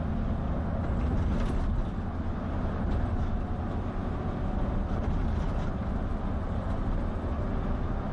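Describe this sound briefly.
Hino RG coach's engine and road noise heard from inside the cabin.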